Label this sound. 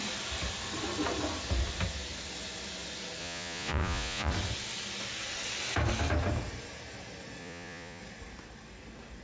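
toilet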